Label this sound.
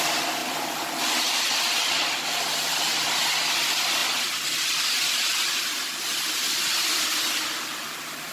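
welding arc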